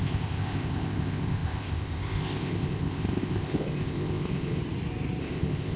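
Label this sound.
traffic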